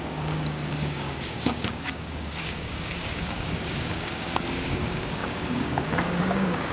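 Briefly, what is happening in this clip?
Audi A1 1.4 TFSI hatchback's four-cylinder turbo petrol engine revving hard and easing off again and again as the car is thrown through tight turns.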